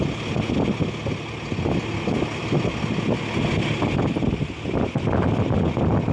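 Heavy stream of water dumping from a fire truck's tank into a portable folding tank: a steady rushing splash. Gusts of wind buffet the microphone throughout.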